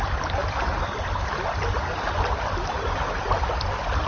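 Steady rush of a flood-swollen creek running high and fast, with a low rumble underneath.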